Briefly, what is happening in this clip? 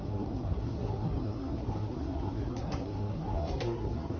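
Hoover front-loading washing machine running with a steady low rumble, with scattered sharp clicks over it.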